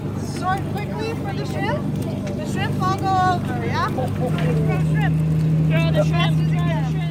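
Boat engine running with a steady low hum under people talking on deck; the hum grows stronger about halfway through and drops away near the end.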